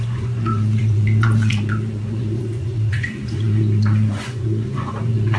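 Indigo dye dripping and splashing back into the vat as gloved hands squeeze out a string-tied silk bundle, in scattered small splashes over a steady low hum.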